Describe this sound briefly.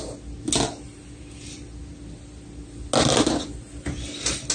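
Paintbrushes being picked up and set down on a desk mat: a few short knocks and rustles.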